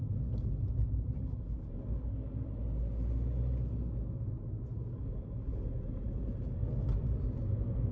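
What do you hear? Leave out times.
In-cabin sound of a 2011 Škoda Fabia 1.6 TDI four-cylinder turbodiesel on the move.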